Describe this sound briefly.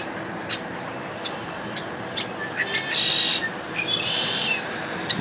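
Small birds chirping in three short runs of quick, high notes, with a few single high chirps between, over a steady background hiss and a faint hum.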